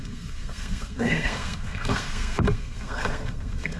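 River water sloshing and splashing as a hand-held fish is let go into the current, with several short splashes, the loudest about two and a half seconds in.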